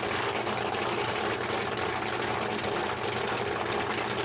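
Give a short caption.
Cretors Mach 5 popcorn machine kettle popping corn at the height of the cycle.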